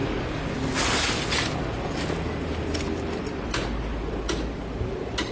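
A brief rustle of wires being handled, then a run of faint sharp clicks, about one every three-quarters of a second, as bare leads of a scooter's new LED number plate light are touched against the old wiring to test it.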